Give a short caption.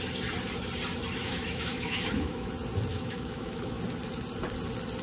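Butter melting in hot olive oil and lemon juice in a stainless steel skillet, giving a soft steady sizzle with an occasional faint pop.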